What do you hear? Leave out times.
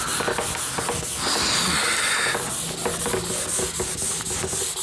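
Whiteboard eraser rubbing across a whiteboard, wiping off marker writing in continuous back-and-forth strokes, with a few brief breaks between strokes.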